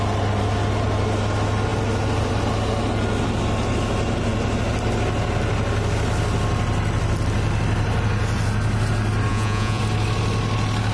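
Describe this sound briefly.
New Holland 5620 tractor engine running steadily, driving a straw reaper with its belts and pulleys turning: a steady, deep, even hum.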